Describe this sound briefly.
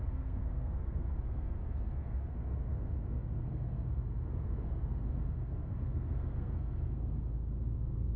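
A heavy truck's engine running, heard from inside the cab: a steady low drone.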